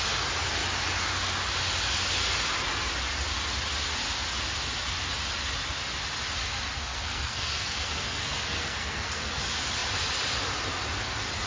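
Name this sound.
rain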